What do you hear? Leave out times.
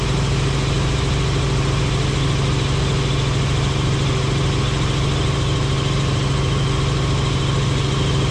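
Helicopter in steady flight: a loud, unchanging drone of engine and rotors with a constant low hum.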